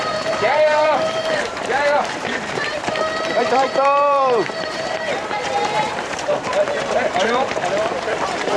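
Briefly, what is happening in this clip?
Roadside spectators calling out drawn-out cheers to passing marathon runners.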